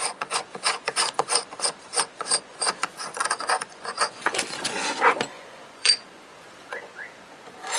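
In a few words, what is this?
metal handling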